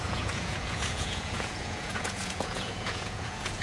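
Footsteps on a dry dirt path scattered with dead leaves and twigs, a run of irregular light steps.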